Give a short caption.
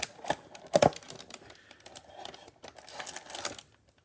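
Cardboard trading-card hanger box being torn open and its cellophane-wrapped stack of cards handled and unwrapped, with plastic wrapper crinkling under gloved hands.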